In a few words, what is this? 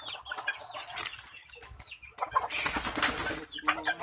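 chicken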